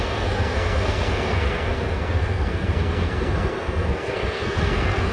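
Jet engines of a Korean Air Airbus A330 airliner running as it rolls along the runway: a steady, loud rush of engine noise over a heavy low rumble.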